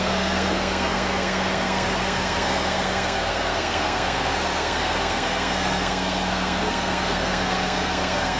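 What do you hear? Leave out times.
Truck-mounted mobile crane's engine running raised under load as it hoists a church bell.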